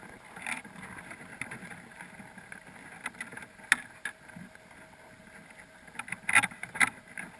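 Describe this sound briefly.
Muffled underwater noise heard through a GoPro's waterproof housing inside a crab pot. Irregular sharp clicks and knocks come from Dungeness crabs crawling over the pot mesh and against the camera.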